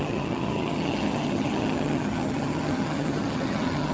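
Diesel engine of a Mercedes-Benz intercity coach running steadily as the coach drives slowly past, a low, even drone.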